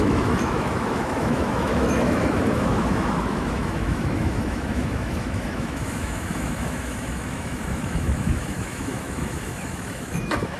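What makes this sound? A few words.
traffic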